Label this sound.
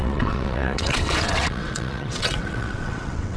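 fishing tackle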